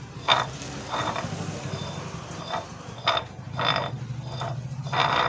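Steel blades of an oil expeller's barrel scraping and clinking against one another in short bursts as they are turned and pressed tight into place by hand, over a low steady hum.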